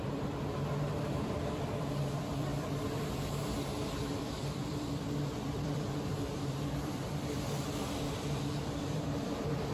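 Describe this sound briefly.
E4 series double-deck Shinkansen pulling out along the platform, its cars rolling past with a steady low hum under a rushing noise.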